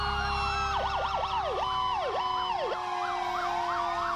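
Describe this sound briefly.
Several fire truck and ambulance sirens sound at once, their wails overlapping and rising and falling.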